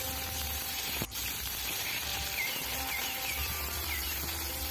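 Onion paste frying in hot mustard oil in a metal wok: a loud, steady sizzle, with a flat metal spatula scraping and stirring against the pan. There is a brief break with a click about a second in.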